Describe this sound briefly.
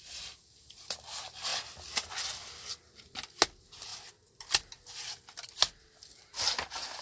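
Irregular scraping and rubbing strokes, with many sharp clicks and knocks between them, of hands working with tools or materials.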